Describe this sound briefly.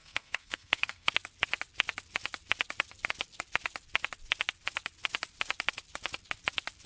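A pair of asalato (kashaka) shakers played in a fast, steady rhythm.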